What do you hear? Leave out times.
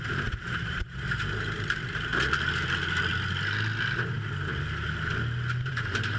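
Ford Taurus race car's V6 engine heard from the cockpit under racing load, loud throughout, its pitch rising and falling repeatedly as the throttle is opened and lifted, over a steady roar of wind and tyres.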